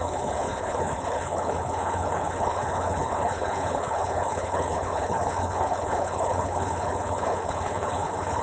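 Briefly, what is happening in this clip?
Indesit front-loading washing machine running its final spin and drain: a steady running sound over a low hum, holding level throughout.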